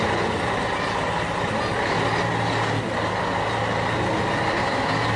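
Scania T113 360 truck's 11-litre straight-six diesel running steadily at low revs, a low hum, as the truck creeps along hauling a diesel locomotive on a low-loader trailer.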